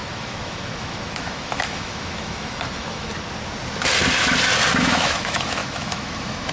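Camera handling noise over a steady hiss: a few sharp clicks, then a louder rustling scrape with dull thuds in the middle as the camcorder is moved.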